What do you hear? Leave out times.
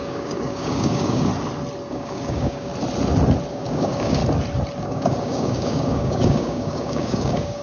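Vacuum cleaner running and vacuuming, its motor holding a steady whine while the rush of air swells and eases, with a few soft knocks along the way.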